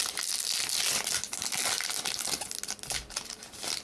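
Foil trading-card pack wrapper crinkling loudly as it is torn open, dense for the first two seconds or so, then thinning to scattered crackles as the cards come out.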